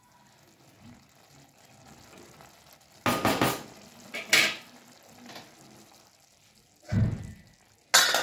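Wooden spatula stirring and scraping seviyan and vegetables in a metal kadhai. It makes several short, loud scrapes, the first about three and a half seconds in and the last cutting off sharply near the end.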